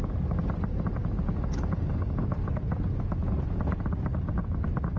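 Vehicle driving fast over rough ground: a loud, steady engine-and-road noise with a constant rapid rattle of clicks from the body jolting.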